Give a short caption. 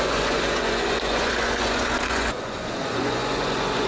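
A car's engine running at low speed as its tyre rolls over items on asphalt, with sharp cracks and pops as they are crushed.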